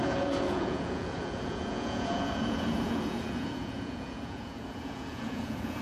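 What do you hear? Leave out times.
Czech Railways class 471 CityElefant double-deck electric multiple unit passing close by, its wheels rolling on the rails with a steady ringing tone over the rumble.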